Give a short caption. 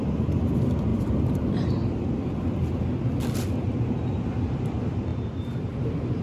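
Steady low background hum of a supermarket aisle lined with refrigerated produce shelves.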